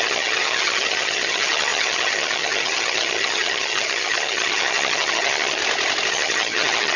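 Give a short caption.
Ariel Square Four's air-cooled square-four engine starting: a few faint clicks.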